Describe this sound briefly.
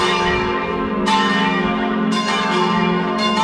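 Full peal of four swinging church bells, tuned as a ring in G-flat, sounding all together.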